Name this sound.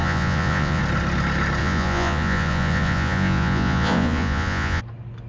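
tractor engine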